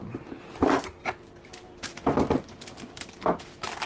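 Cardboard lid being taken off a plastic model kit box, and the plastic bags of parts inside rustling under the hands: a few short scrapes and crinkles.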